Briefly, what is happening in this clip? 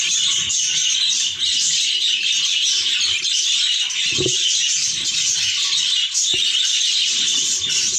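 Budgerigars chattering continuously: a dense, raspy, unbroken twittering.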